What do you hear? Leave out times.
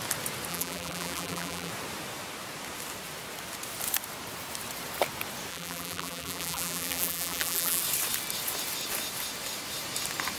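Banana leaves rustling and crinkling as they are folded and handled.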